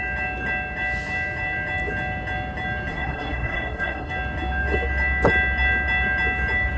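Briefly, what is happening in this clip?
Tri-Rail commuter train approaching and passing.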